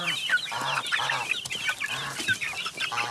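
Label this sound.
chicks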